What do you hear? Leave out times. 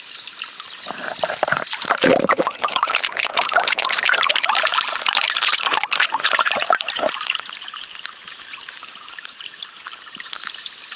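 Storm water welling up and splashing out of an overflowing road manhole, with a steady hiss of rain and running water.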